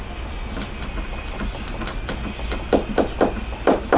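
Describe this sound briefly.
Light clicks and taps of small objects handled on a tabletop.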